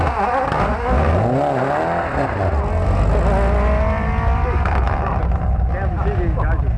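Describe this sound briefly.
Radical SR8 sports-racing car's engine revving hard and pulling away.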